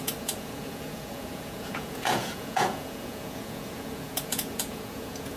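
Clicks from a computer mouse and keyboard: a few light clicks, then two louder sharp clicks about half a second apart around two seconds in, and a few faint clicks near the end.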